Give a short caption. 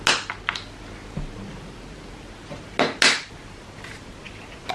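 Small spice jars and their lids being handled: four groups of sharp clicks and rattles, the last two longer and more clattery.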